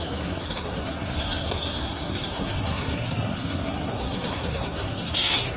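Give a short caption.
Small birds chirping and calling over steady outdoor ambience.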